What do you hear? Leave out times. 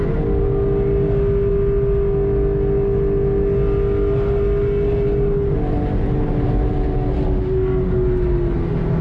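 Race car engine heard from inside the cockpit, held at high revs on a long full-throttle run with its pitch slowly climbing, over a constant rush of road and wind noise.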